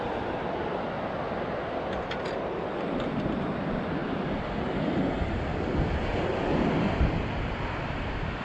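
Ocean surf washing steadily on the beach, with wind gusting against the microphone and rumbling more strongly in the second half.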